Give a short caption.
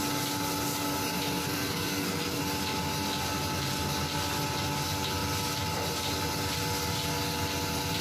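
Portable milking machine running: its electric vacuum pump hums steadily while the pulsator ticks in a regular rhythm.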